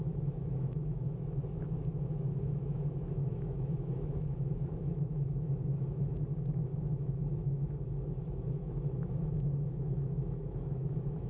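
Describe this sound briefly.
Steady rumble of wind on the microphone and tyre noise from road bicycles rolling at about 23 mph on asphalt, picked up by a bike-mounted camera.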